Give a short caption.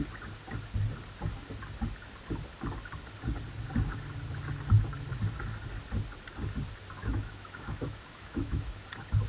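Small waves slapping against a fibreglass bass boat's hull, carried through the deck-mounted camera as irregular low knocks, over the steady hum of the bow-mounted electric trolling motor.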